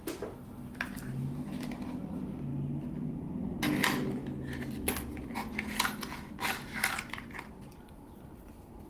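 A cardboard box being handled and opened and a plastic blister pack slid out of it: a few sharp clicks, then a busier run of crisp crinkles and scrapes of cardboard and plastic from about three and a half seconds in to about eight.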